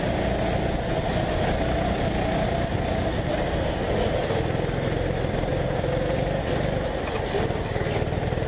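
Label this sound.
go-kart engine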